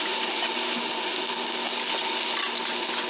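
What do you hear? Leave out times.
Thin slices of marbled beef sizzling in a hot frying pan as they are laid in with tongs: a steady hiss with scattered small pops and crackles, over a faint steady hum.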